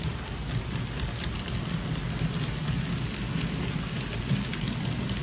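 N-scale model train running along the track: a steady low hum from the locomotive motors, with irregular clicks of the wheels over the rail joints.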